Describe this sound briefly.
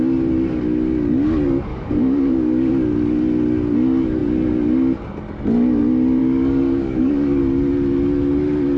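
Dirt bike engine running under throttle on a trail ride. Its drone drops and climbs back several times as the rider eases off and gets back on the gas.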